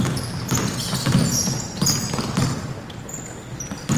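A basketball being dribbled and bouncing on a wooden gym floor, a few irregular thuds, with sneakers squeaking briefly on the boards during play.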